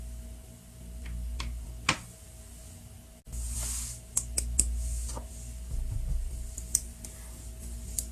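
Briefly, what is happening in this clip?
Hands working Play-Doh with a plastic roller: scattered small clicks and taps of plastic and soft dough being pressed and handled, over a faint steady hum.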